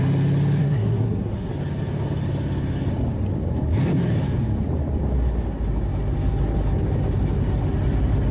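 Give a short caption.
1979 Chevrolet Malibu's 355 Vortec V8, with a T56 six-speed manual, heard from inside the cabin: it runs at a steady cruise under a low drone.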